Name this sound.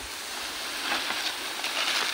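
rustling leaves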